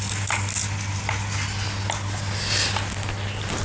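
Small knife cutting red onion in a plastic bowl: faint clicks and taps of the blade about once a second, with a sharper knock at the end, over a steady low hum.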